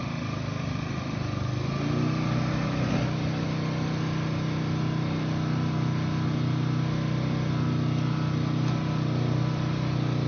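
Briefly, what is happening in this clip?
Kubota TRS30 rear-tine tiller's small engine running.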